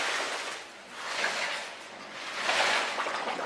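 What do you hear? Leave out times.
Water churning and bubbling in an ice bath tub.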